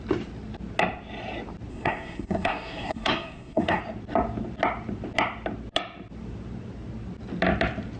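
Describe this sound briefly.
Metal fork mashing avocado against a wooden cutting board.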